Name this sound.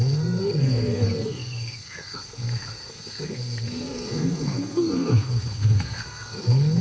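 lion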